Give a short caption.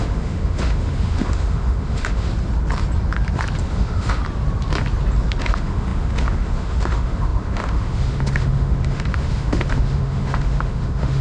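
Footsteps on a gravel path at a steady walking pace, each step a short crunch, over a steady low rumble.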